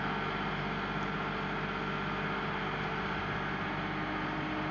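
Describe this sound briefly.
Kubota L3901 compact tractor's three-cylinder diesel engine running steadily under loader work.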